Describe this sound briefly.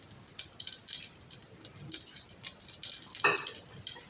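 Ghee crackling faintly in a hot aluminium pressure cooker as it melts, a scatter of small irregular pops.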